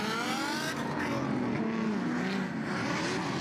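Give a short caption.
A pack of drift cars running in a long tandem train: many engines revving up and down over one another, with tyres squealing and scrubbing.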